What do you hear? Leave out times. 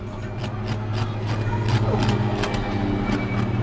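A knife cutting and scraping the husk off a fresh bamboo shoot in short, repeated strokes, over a low steady hum.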